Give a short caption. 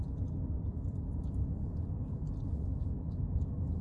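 Steady low rumble of a car driving, heard from inside the cabin, with faint scattered ticks over it; it cuts in and out abruptly.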